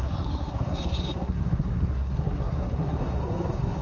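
KTM Duke 250's single-cylinder engine running at low revs among other motorcycles in slow group traffic: a loud, steady, throbbing rumble.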